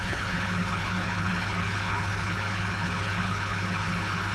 Foley, Street, Ventilation, Hum 03
Vent, Foley, Background, Recording, Hum, Ambience